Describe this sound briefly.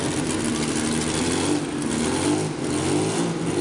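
Aston Martin DBR2 race car's straight-six engine idling with a low, steady note.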